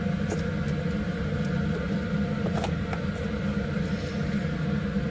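Steady hum and rumble of a laminar flow cabinet's blower fan, with a few faint clicks from forceps and plastic culture containers being handled.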